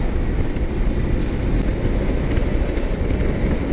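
Motorcycle riding at a steady pace: a continuous low rumble of engine and wind rush on the microphone.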